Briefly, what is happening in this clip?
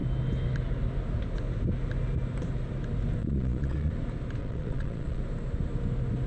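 Vehicle engine hum and road rumble, steady and low, with a handful of short bumps and knocks scattered through.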